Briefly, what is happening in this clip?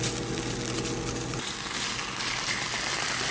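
Food sizzling in oil in a non-stick frying pan.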